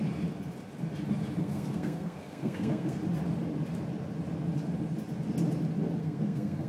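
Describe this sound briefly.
Madrid Cercanías electric commuter train rumbling along the track, heard from inside the carriage, with a few sharp clicks from the wheels on the rails.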